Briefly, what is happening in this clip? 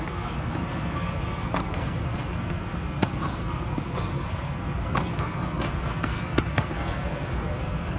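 Tennis balls struck by rackets and bouncing on a hard court during a light rally.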